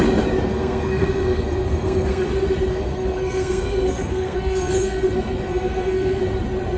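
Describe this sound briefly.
Covered hopper cars of a freight train rolling past close by: steady rolling wheel noise with a continuous squealing tone from the wheels.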